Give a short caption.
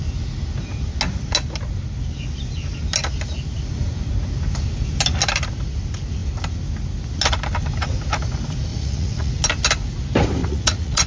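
Steel spanners clicking and clinking on nuts and bolts, and against each other, as the bolts of a PVC pipe flange are tightened.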